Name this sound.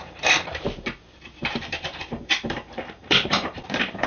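wrench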